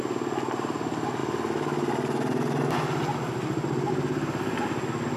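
An engine running steadily with a fast pulsing hum. It grows louder about one and a half seconds in, then eases back down.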